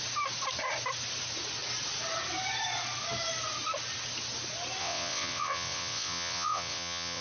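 Chickens clucking in short, scattered calls, over sharp lip-smacking and chewing clicks from eating by hand.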